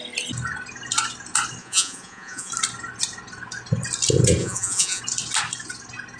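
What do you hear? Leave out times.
Light metallic ticks and clicks from feeler gauge blades and a piston ring against a steel cylinder liner, as the ring's end gap is checked for wear.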